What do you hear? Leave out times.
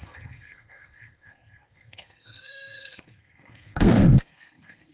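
Goats bleating on a farm.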